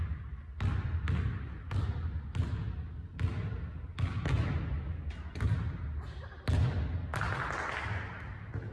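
A basketball bouncing repeatedly on a hardwood gym floor, a sharp thud every half second to a second, each echoing through the large gym.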